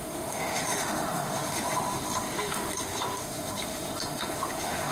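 Chopsticks and a metal ladle stirring miso paste into hot water in a ceramic bowl: faint scattered clinks and soft liquid swishes over a steady low hum.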